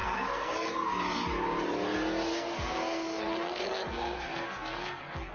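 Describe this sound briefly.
Drift cars sliding on asphalt, engines revving hard while the tyres squeal.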